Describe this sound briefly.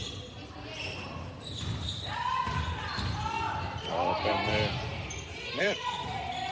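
A basketball game in a large sports hall: the ball bouncing on the wooden court and shoes on the floor, with players and spectators calling out almost all the way through.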